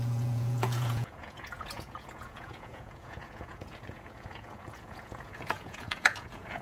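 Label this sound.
stirring pan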